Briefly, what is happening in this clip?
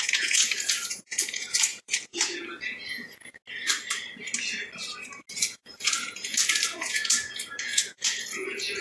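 Irregular crackling and crinkling clicks of a plastic sauce packet being squeezed and handled.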